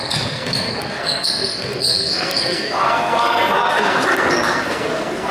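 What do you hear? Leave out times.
Basketball game sounds on a hardwood court: the ball bouncing, sneakers squeaking, and shouts from players and crowd, echoing in the gym.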